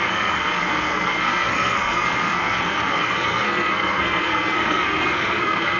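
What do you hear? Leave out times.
Car cruising at a steady highway speed, heard from inside the car: an even drone of engine, tyres and wind with no revving or gear changes.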